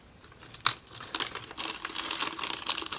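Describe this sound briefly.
Small clear plastic parts bag crinkling and rustling as it is handled.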